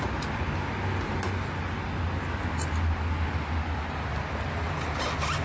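Wires with crimped ring terminals being handled at a UPS terminal block: a sharp click about a second in, then scratchy rustling of handling toward the end, over a steady low hum.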